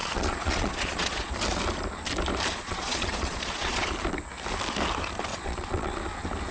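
RC rock crawler driving over loose creek-bed stones, heard through a camera mounted on its body: irregular clacks and rattles of tyres and chassis on rock over a low rumble of vibration.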